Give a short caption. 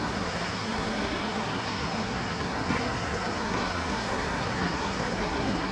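Fukui Railway 200-series tram car running on street track, a steady rumble mixed with road traffic.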